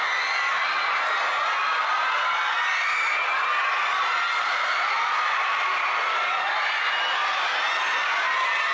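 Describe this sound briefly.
A crowd screaming and cheering without let-up, a dense wall of many high-pitched voices.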